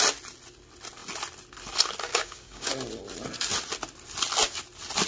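Clear plastic wrap and bubble wrap around a stack of trading cards crinkling in irregular bursts as hands pull and tear it open.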